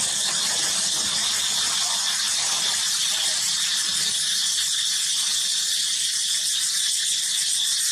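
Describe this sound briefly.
Cicadas buzzing steadily, a high-pitched pulsing drone.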